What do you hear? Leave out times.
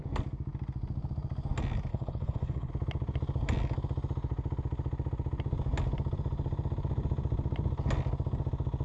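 Kawasaki KX450F's single-cylinder four-stroke engine idling steadily.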